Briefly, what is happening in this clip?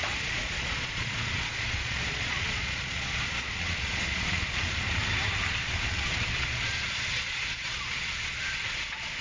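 Fried noodles and vegetables sizzling in a wide steel wok while a metal spatula stirs and scrapes them against the pan.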